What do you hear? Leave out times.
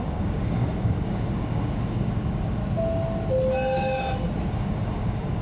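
JR Hokkaido KiHa 183 series diesel railcar running along the line, its engine and wheels on the rails giving a steady rumble heard from inside the front of the train.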